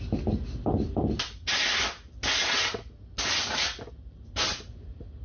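Aerosol spray can hissing in five short bursts, each about half a second, onto a greasy used power steering gearbox being cleaned up; a few faint rubbing strokes come before the first burst.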